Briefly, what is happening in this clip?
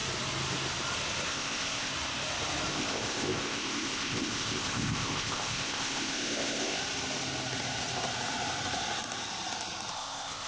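N-gauge model electric trains (Keihan 1000 and 7200 series) running on curved track.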